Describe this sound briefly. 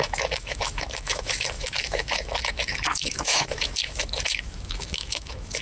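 Close-miked eating sounds of saucy glazed chicken being chewed: many rapid wet clicks and smacks of mouth and sauce, getting denser and breathier a little past the two-thirds mark.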